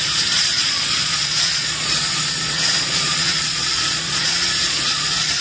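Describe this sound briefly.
Small electric gear motor of a battery-powered toy walking robot whirring steadily, with a faint wavering whine as its legs cycle.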